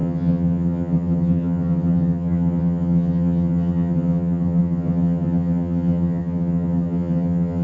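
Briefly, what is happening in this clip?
Boeing Jetfoil 929's gas turbines and waterjet propulsion running steadily at speed: a constant loud drone with a steady whine over it.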